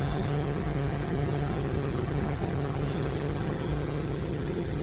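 Mercedes-Benz Citaro city bus heard from inside its cabin: a steady drone of engine and drivetrain, with a thin whine that stops about three seconds in.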